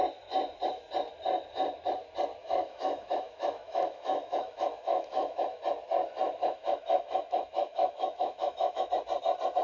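G-scale model steam locomotive "Kleine Dicke" chuffing as it pulls its passenger car, the chuffs speeding up steadily from about two or three a second to about five a second as the train gathers speed.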